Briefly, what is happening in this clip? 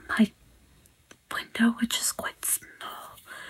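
A woman whispering in short phrases broken by brief pauses.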